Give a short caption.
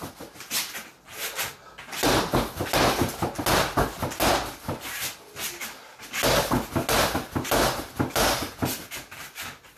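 Boxing-gloved punches landing on a freestanding torso punching dummy's padded chest protector and head.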